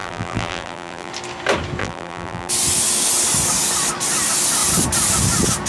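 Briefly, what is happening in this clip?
Airless paint spray gun hissing as it sprays paint onto a wall, stopping and restarting many times as the trigger is released and pulled.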